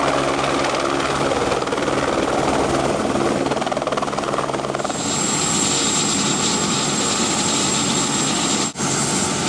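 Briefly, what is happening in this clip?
Single-engine light helicopter, its rotor beating steadily as it flies.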